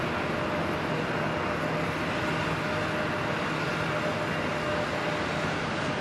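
Steady engine rumble with a faint constant hum.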